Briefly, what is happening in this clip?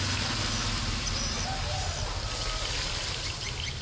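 Background noise.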